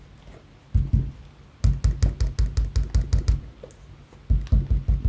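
Rotring 800 mechanical pencil's metal tip tapped rapidly on paper: faint light clicks, a few at first, then a fast run of about eight a second, and another short run near the end.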